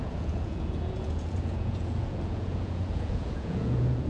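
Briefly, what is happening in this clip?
City street traffic: a steady low rumble of vehicles.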